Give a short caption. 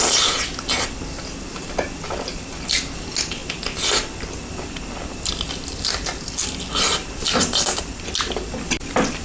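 Close-miked eating: chewing and biting into chicken masala, naan and green chilli, with scattered wet clicks from the mouth.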